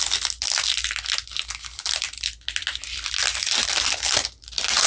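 Foil wrapper of a Pokémon Sword & Shield booster pack crinkling and tearing as it is ripped open by hand, in a run of sharp crinkles with a few brief pauses.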